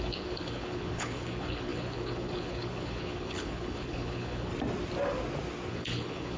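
Soft clicks and small wet mouth sounds from eating sushi, scattered a few seconds apart, over a steady low background hum.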